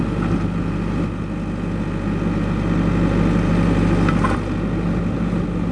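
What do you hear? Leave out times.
New Holland 555E loader backhoe's four-cylinder diesel engine running steadily while the backhoe arm is worked, the engine note swelling and easing as the hydraulics take load. A few clunks from the boom and linkage come through now and then.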